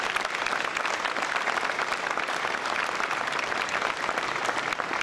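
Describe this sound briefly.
Audience applauding.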